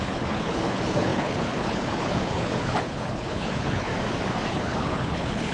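Steady city street noise, mostly passing road traffic, an even roar with no distinct vehicle standing out, and a light click about two and a half seconds in.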